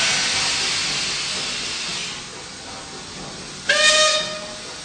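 Steam hissing, loud at first and slowly dying away; about three and a half seconds in, a steam whistle sounds once, a single steady note for about a second, then fades.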